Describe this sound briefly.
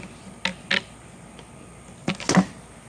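Corrugated plastic RV sewer hoses and their plastic fittings being handled and set down on a table: scattered knocks and clacks.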